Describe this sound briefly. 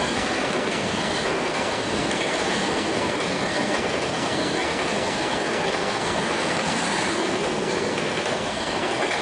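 Covered hopper cars of a freight grain train rolling past at close range: steel wheels running on the rails, a loud, steady rumble and clatter that does not let up.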